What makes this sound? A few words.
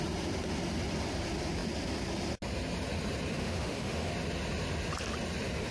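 outdoor ambience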